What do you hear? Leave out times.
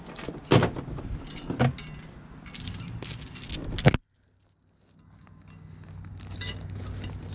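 Metal anchor chain and hardware clinking and rattling as the anchor gear is handled and packed.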